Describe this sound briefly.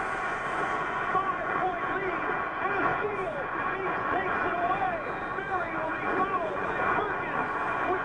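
AM news radio playing in a vehicle cab.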